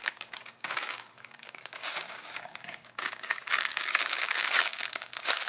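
Plastic Oreo cookie wrapper crinkling as it is handled and the cookies are shaken out of it into a plastic food-processor bowl. It gets louder and busier about halfway through.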